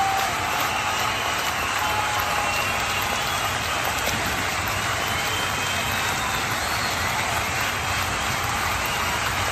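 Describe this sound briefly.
Steady background hiss with faint, indistinct voices in the distance.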